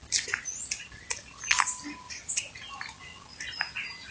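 A Java macaque grooming a person's hair at close range: faint, irregular clicks and crackles as it picks through the hair, with a few short high chirps between them.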